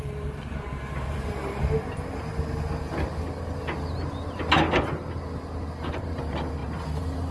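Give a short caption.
Heavy diesel machinery at work, an excavator loading a dump truck: a steady low engine hum with a wavering whine over it, and a few sharp knocks and clanks.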